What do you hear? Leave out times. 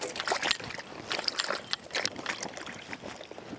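Vegetables being washed by hand in a clay pot of water.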